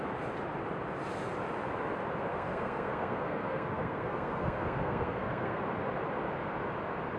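Niagara Falls: a steady rushing of water pouring over the ice-covered American Falls.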